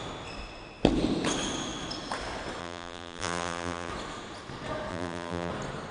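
Badminton rally: sharp racket strikes on the shuttlecock, the loudest about a second in and others around three and a half and six seconds, with short high squeaks of shoes on the wooden court.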